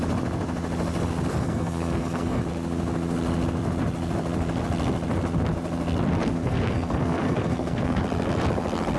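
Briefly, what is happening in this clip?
Bell 206L LongRanger helicopter running on the pad with its turboshaft whine and a steady rotor hum.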